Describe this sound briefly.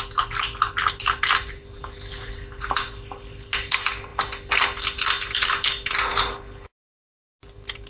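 Small screwdriver working screws out inside an opened laptop: two runs of rapid small clicks and scrapes of metal on metal and plastic, over a faint steady hum.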